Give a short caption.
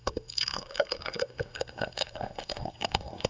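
A few clinks of glass.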